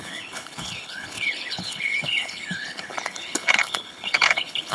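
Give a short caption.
Small birds singing and chirping.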